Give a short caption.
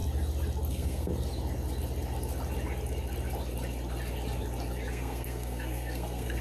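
Aquarium sponge filter bubbling: air rising up the lift tube and breaking at the water surface in faint trickles and drips, over a steady low hum.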